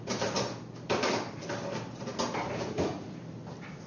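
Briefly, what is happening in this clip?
Serrated bread knife sawing through the crusty sourdough loaf in several runs of rasping strokes.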